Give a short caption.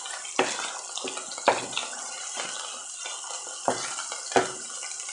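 Ground pork sizzling in hot oil in a frying pan while a wooden spatula breaks it up and scrapes and taps against the pan.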